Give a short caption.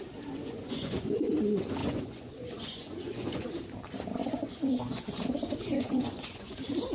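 Several fancy pigeons cooing continuously, many overlapping low coos from different birds.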